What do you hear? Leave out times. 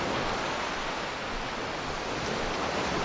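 Ocean waves breaking on the shore and washing back.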